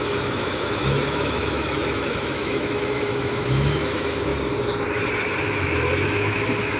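Engines of a tracked tractor and rice combine harvesters running steadily as they work through a muddy paddy, with a constant whine over a low engine hum that grows somewhat louder in the second half.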